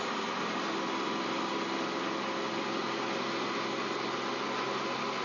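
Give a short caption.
Ninja blender motor running steadily, chopping slices of bread into fine crumbs.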